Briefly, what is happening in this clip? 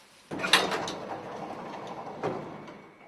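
Old passenger lift's sliding doors opening.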